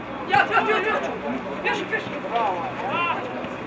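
Voices at a football match: several shouted calls over a background of scattered chatter, with a run of raised, drawn-out calls about two and a half to three seconds in.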